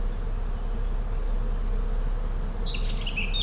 Crnomelj, Slovenija - along Lahinja river